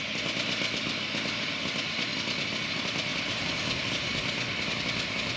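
Small engine running steadily with a fast, even pulsing.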